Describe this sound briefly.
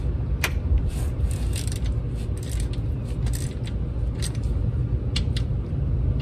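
Scattered small metallic clicks and taps of a ratchet and socket as the transmission drain plug is threaded back in and tightened, over a low steady rumble.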